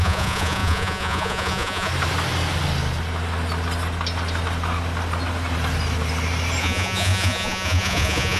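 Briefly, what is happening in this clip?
Komatsu D51PX bulldozer's diesel engine running steadily, its pitch stepping up and down several times as the engine speed changes, with a few faint clanks over it.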